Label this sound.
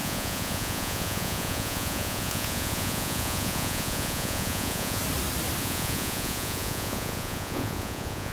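river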